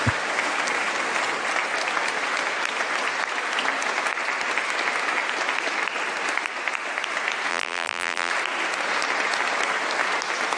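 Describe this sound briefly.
A large crowd applauding, steady and unbroken, with no let-up.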